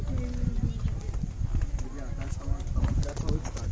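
Irregular footsteps on a stone path with indistinct voices of other people nearby.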